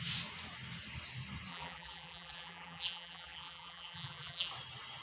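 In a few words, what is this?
insects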